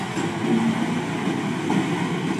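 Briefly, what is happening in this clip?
Diesel engine of a laden container truck running steadily as it crawls around a tight downhill bend.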